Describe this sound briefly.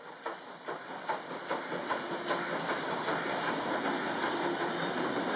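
DRB Class 50 steam locomotive hissing steam as it moves past.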